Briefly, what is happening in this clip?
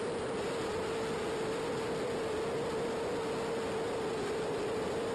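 BMW F800GS's parallel-twin engine running at a steady cruise, its note easing slightly lower over the stretch, under constant loud wind rush on the bike-mounted camera's microphone.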